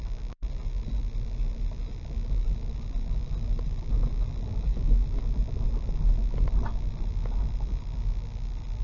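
Low, steady rumble of a car's engine and tyres rolling slowly over a timber-planked bridge deck, heard from inside the car. The audio cuts out for an instant under half a second in, and a few light knocks come about six and a half seconds in.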